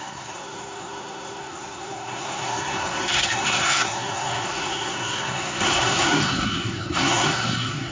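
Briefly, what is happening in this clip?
Battery-powered 12-volt bar-mounted chainsaw chain sharpener running with a steady whine.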